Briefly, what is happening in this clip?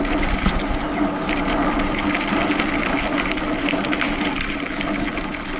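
Mountain bike rolling along a dirt trail: a continuous rattle and tyre noise, with scattered knocks as the bike bumps over the rough ground.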